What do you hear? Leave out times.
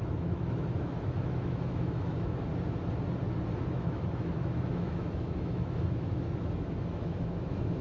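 Steady road noise inside a car cruising at motorway speed: an even, deep rumble that holds unchanged.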